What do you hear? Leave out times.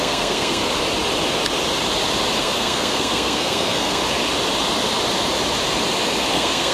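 Water pouring over a low concrete spillway dam: a steady, unbroken rush of falling water.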